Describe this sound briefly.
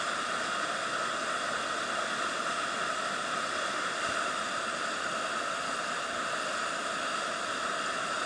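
Steady rush of a whitewater river rapid, water churning and foaming without a break.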